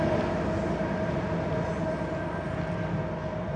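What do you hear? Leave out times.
Freight train of loaded steel-coil cars rolling past: steady rumble and clatter of wheels on the rails.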